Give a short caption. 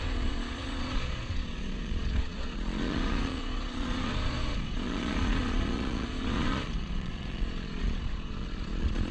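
Honda CRF250R dirt bike's single-cylinder four-stroke engine being ridden hard.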